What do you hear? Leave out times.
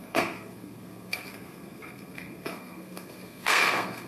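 Sharp clicks from cutting and snapping the wire stem of an artificial lamb's ear spray.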